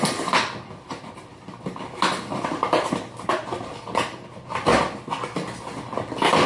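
Cardboard advent calendar box handled as its small door is opened and the item inside is pulled out: a string of irregular rustles, taps and scrapes.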